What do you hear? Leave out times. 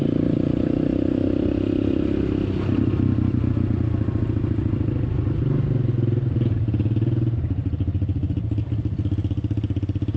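ATV engine running steadily as the quad is ridden.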